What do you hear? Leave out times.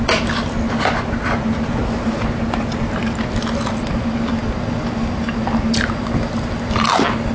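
A person chewing and eating a mouthful of cabbage roll, with short, sharp mouth clicks and smacks at irregular intervals over a faint steady hum.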